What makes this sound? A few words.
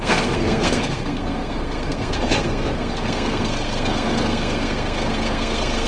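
bus engine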